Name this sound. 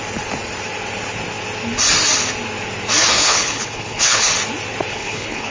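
toy car motor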